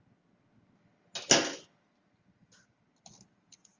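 A short swishing rustle about one and a half seconds in, then a few light, sharp clicks in the second half.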